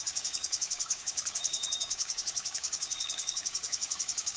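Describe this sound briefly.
A steady chorus of stridulating insects: a dense, rapid high trill, with short chirps from another insect repeating irregularly at a slightly lower pitch.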